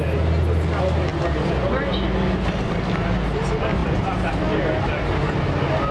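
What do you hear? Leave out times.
Neoplan AN440 transit bus heard from a seat inside, its diesel engine running with a steady low drone. People's voices chatter over it.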